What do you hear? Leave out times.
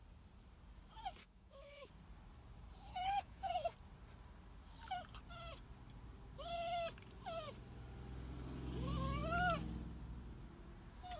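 Small dog whining in short, high-pitched cries, each rising and falling, about a dozen spread across the time.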